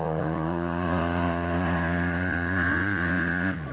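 Snorkeled side-by-side UTV engine running hard under load while driving through deep water, its pitch climbing a little about a second in and then holding steady. The sound cuts off abruptly near the end.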